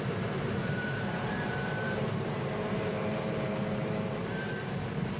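Loud, steady rush of airflow around an engineless glider's cockpit as it flies an aerobatic loop.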